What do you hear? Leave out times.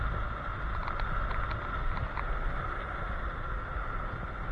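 Electric scooter riding along a paved road: low wind rumble on the microphone, a steady high whine, and scattered clicks and rattles from bumps in the road.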